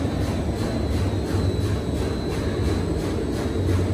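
Paper tube (core) making machinery running in the workshop: a steady low mechanical rumble with a thin high whine and a faint regular ticking above it.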